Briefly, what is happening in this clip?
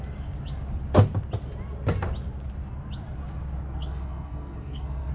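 Outdoor ambience.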